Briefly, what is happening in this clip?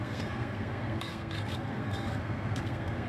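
Metal tongs scraping through sliced onions and garlic in a stainless steel skillet, with sharp clicks of metal on the pan at irregular moments over a steady sizzle as the onions soften.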